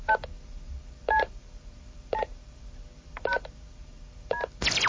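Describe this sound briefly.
Touch-tone telephone keypad beeps as a number is dialled.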